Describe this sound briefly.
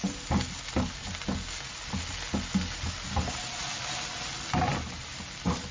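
Chopped green onion and minced garlic sizzling in oil in a nonstick frying pan on high heat, with a steady hiss.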